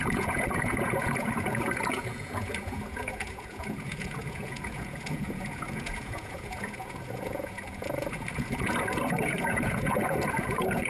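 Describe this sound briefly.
Scuba regulator exhalation bubbles heard underwater.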